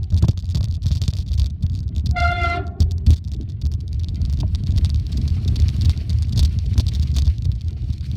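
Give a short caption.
Cannondale Scalpel 29 alloy mountain bike descending a leaf-covered trail at speed: a constant low rumble of wind buffeting and tyres, with frequent rattles and knocks.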